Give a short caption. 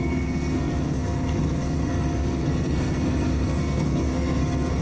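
Military helicopter's engine and rotor running steadily.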